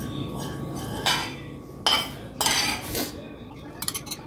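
A metal spoon scraping spice mix out of a small pan onto sliced green apples in a ceramic bowl: a few short scrapes, then light clinks of the spoon against the bowl near the end.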